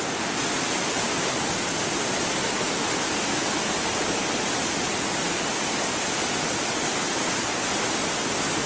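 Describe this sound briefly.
River rapids: whitewater churning and rushing in a loud, steady noise that does not let up.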